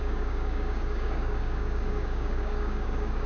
Beitou, Taipei - Construction
Construction, Sony PCM D50 + Soundman OKM II